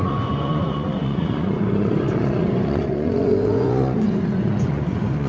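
Steady din of road traffic engines, with one engine revving up and back down about three and a half seconds in.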